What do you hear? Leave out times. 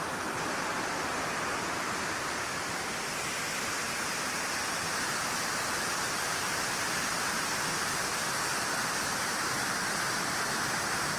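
Swollen Parramatta River floodwater rushing steadily over the weir and washing across the flooded wharf, a continuous hiss and rush of falling water.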